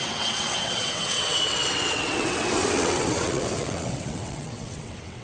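An airplane flying past: a high whining engine tone that slowly falls in pitch under a rushing noise that swells about two and a half seconds in and then fades away.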